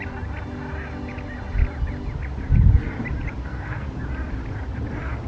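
A flock of waterbirds calling over one another: a dense chatter of many short calls, with a low thump about two and a half seconds in.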